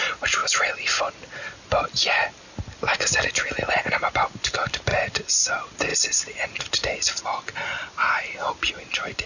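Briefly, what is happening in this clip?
A young man whispering close to the microphone, a steady stream of breathy, hissing words.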